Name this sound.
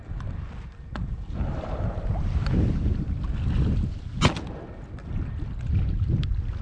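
shotgun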